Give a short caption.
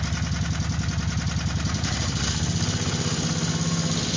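Kohler Command CH16S single-cylinder engine running on a newly fitted ignition module that replaces a faulty coil and spark advance module.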